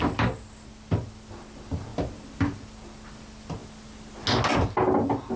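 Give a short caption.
Table football game: the ball being struck by the figures on the metal rods, with quick, irregular knocks and clacks.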